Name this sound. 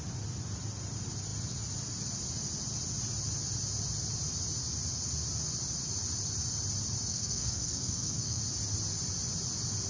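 insect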